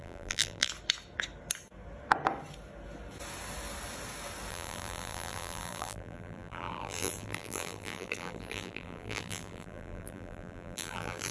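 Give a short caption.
Close-up food-handling and eating sounds.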